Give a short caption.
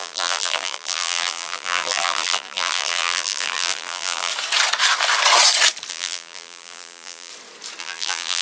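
Plastic wrap on a trading-card blaster box being torn and crinkled as the box is unwrapped and opened, with irregular rustling and handling clicks.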